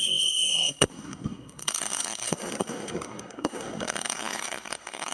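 Consumer fireworks: a whistle in a steady, slowly falling tone cuts off just before a second in. A sharp bang follows, then about three and a half seconds of dense crackling and sharp pops from the bursting stars.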